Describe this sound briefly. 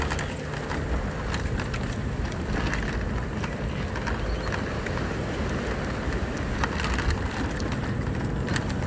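Scooter rolling along the wooden pier deck: a steady low rumble with a faint steady hum and many small rattling clicks as it crosses the boards.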